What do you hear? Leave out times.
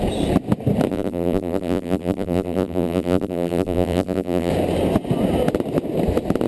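Fireworks display going off in a rapid, continuous barrage of bangs and crackles, heard dull and muffled with little treble.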